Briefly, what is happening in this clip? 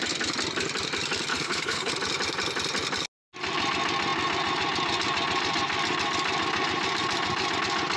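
Kubota RT-series two-wheel tractor's single-cylinder diesel engine running under way while pulling a trailer, a rapid, even beat of firing pulses.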